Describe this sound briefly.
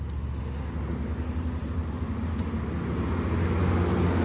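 A motor vehicle on the road: a low engine hum and tyre noise, growing steadily louder as it approaches.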